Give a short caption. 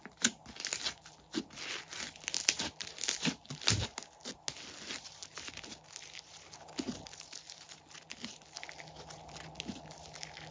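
Crunchy slime with small foam beads being stretched, pressed and folded by hand.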